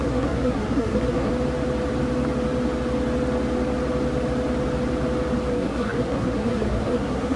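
Steady machine hum with a constant mid-pitched tone, unchanging throughout.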